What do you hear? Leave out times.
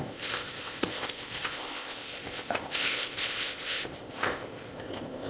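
Dishes and cutlery clattering.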